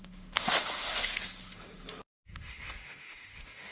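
Boat's outboard motor idling with a steady low hum. About half a second in comes a splashy rush of water lasting about a second, as the smallmouth bass is handled and released over the side. A moment later the sound cuts out briefly and resumes with a quieter background.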